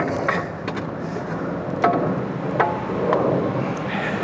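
Metal clinks and knocks as a Tesla Model 3's front suspension parts are worked loose by hand, with a few sharp clanks that ring briefly. A steady low hum runs underneath.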